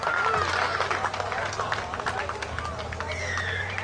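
Scattered shouts and calls from players and spectators at a rugby league match, with a low steady hum underneath.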